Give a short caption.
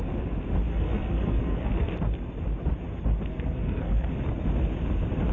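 Wind buffeting the microphone of a jet ski running across choppy open water.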